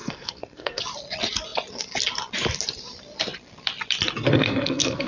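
Close-miked chewing of baked clay pot crumbles: faint, scattered crunches and clicks from the mouth, with a denser stretch of crunching about four and a half seconds in.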